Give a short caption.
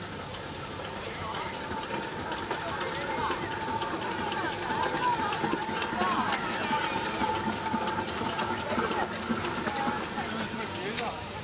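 Steam traction engines hissing steam, with people talking nearby.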